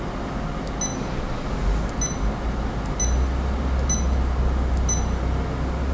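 Sewing machine touchscreen giving a short high confirmation beep each time a rotate key is tapped with a stylus, about once a second. A faint low hum sits underneath from about three seconds in.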